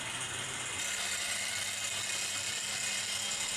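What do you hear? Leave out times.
Tri-ang/Hornby 00 gauge model trains running along the track: a steady mechanical running sound from the locomotives' motors and wheels.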